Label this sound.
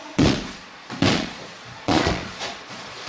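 duster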